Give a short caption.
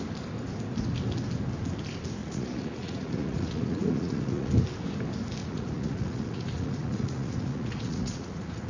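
Steady rain falling through a thunderstorm.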